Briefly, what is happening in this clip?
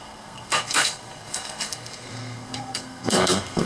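Irregular small clicks, taps and clatter of hard parts being handled as a laptop's heatsink-and-fan cooler is unscrewed and lifted off its motherboard and the bare board is picked up.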